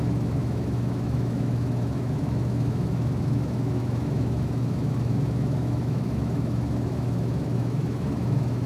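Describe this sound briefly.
Steady low hum under a faint, even hiss: room tone, with nothing else happening.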